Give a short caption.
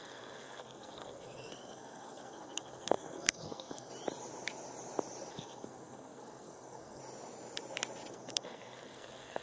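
Steady, high insect chorus in the tropical forest.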